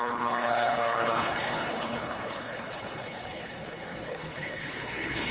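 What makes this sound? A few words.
air horn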